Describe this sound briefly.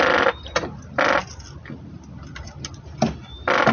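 Monofilament fishing handline being handled and pulled taut in the fingers while a knot is tied, giving about a dozen short, scratchy, rattly bursts at irregular intervals.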